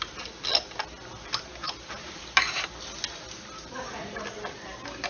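Plastic screw-top lids being twisted off staining jars and set down on a countertop: a scattering of small clicks and taps, with one longer rasp a little past halfway.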